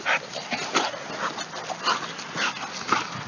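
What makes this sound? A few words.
dog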